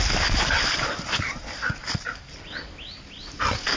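A Kombai dog scrambling across loose sand, its paws scuffing and kicking up sand, most of it in the first second, then a few faint short sounds.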